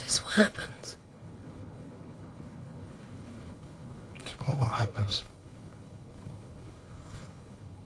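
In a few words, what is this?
whispering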